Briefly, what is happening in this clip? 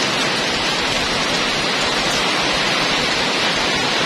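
Heavy rain pouring steadily onto a paved street, an even hiss of rainfall.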